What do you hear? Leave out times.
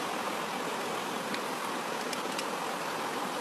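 Steady rush of a shallow creek running over rocks, with a few faint clicks.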